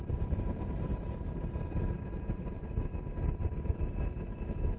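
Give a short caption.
UH-60 Black Hawk helicopter's rotor and turbine noise heard from inside the cabin: a steady, dense rumble with thin steady whines above it.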